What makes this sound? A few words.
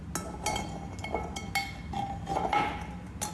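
pencil, magnet balls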